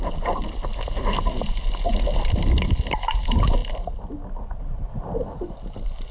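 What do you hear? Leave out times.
Water sounds picked up by a camera held underwater: muffled sloshing and gurgling with many small clicks and knocks.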